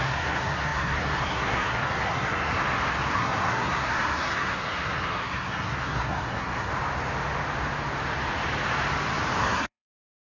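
Twin-engine jet aircraft landing: a steady rushing jet-engine noise with a low hum underneath. It cuts off abruptly about nine and a half seconds in.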